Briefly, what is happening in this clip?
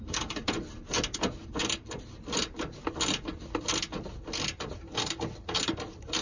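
Ratchet wrench on an extension clicking in quick runs as the bolts under the catalytic converter are undone.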